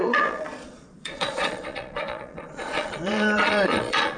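Steel pins and bolts clinking, knocking and scraping against a mini excavator bucket's steel pin ears as they are put back in by hand, with a loud ringing metal clank at the start.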